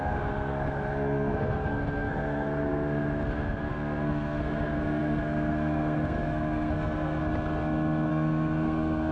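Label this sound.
motorcycle engine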